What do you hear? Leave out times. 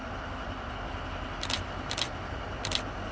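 D10H (DFH21) diesel-hydraulic locomotive approaching slowly, its diesel engine a low rumble that grows steadily louder.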